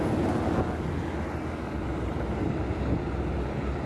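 Steady wind rush on the microphone of a moving bicycle, over a low rumble of road traffic.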